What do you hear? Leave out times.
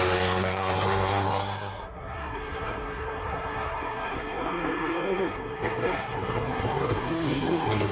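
Rally-raid vehicle engines running hard at speed.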